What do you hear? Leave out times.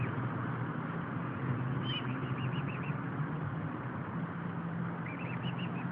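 Mute swan cygnets peeping.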